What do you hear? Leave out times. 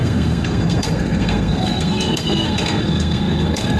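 Yamaha motorcycle engine being turned over with its spark plug out for a compression test.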